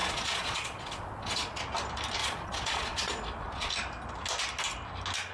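Steel trailer safety chains clinking and rattling as they are handled and unwrapped from a trailer coupler, with many irregular metallic clinks.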